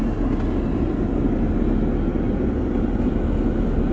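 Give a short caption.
Road noise heard inside a car's cabin: a steady low rumble of engine and tyres.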